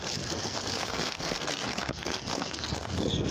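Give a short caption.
Gusty wind buffeting the phone's microphone, with a couple of faint high bird chirps.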